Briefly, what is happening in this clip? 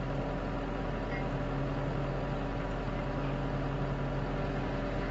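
Geoprobe 8040DT drill rig's engine running steadily, a constant low hum with no hammer blows.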